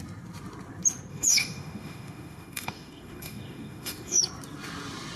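Newborn macaque clinging to its mother giving three short, high-pitched squeaks, the second and third falling in pitch, with a few faint clicks between them.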